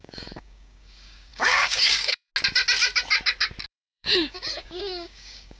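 A small child laughing: a loud burst, then a rapid string of short ha-ha pulses, about eight a second, followed near the end by a few shorter vocal sounds that rise and fall in pitch.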